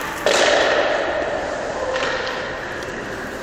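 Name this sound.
ice skates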